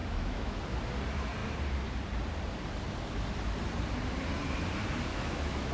Escher Wyss, Zürich, Sound and the City - Sound and the City #07
Die Rangierlok eines schweren Güterzuges, bizarr in dieser Umgebung eines der verkehrsreichten Plätze in Zürich, überdeckt kurzzeitig den Automobilverkehr, potenziert noch durch die Fahrbahngeräusche, die sich von der darüberliegenden Hochstrasse vielfach an den Fassaden der umliegenden Gebäude brechen. Ein paar Schritte entfernt ein Trinkwasserbrunnen: nichts ist davon zu hören. Auch die Menschen, die sprechend vorbeigehen oder in den umliegenden Gartenrestaurants sitzen: sie bleiben stumm.
Art and the City: Los Carpinteros (Catedrales, 2012)
Zurich, Switzerland, 3 September 2012, 15:30